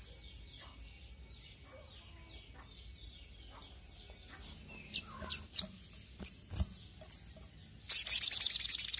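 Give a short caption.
Caged sunbird (sogok ontong) singing.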